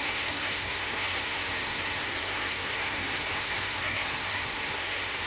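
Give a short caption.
Band sawmill running steadily as its blade cuts lengthwise through a teak log: a continuous machine drone mixed with the hiss of the blade in the wood.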